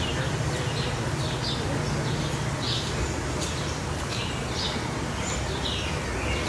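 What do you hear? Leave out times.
Small birds chirping and calling, many short high notes throughout, over a steady low outdoor background rumble.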